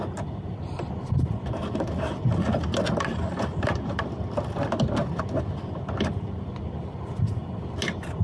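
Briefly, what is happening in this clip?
Cotton swab scraping and clicking against the metal bobbin area and feed dogs of a sewing machine as lint is dug out: faint, irregular small scratches and ticks.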